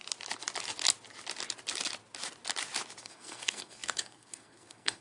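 Paper, thin cardboard and a plastic bag rustling and crinkling in irregular bursts as a bagged knife and its paperwork are pushed into a small cardboard knife box and the box flaps are folded shut.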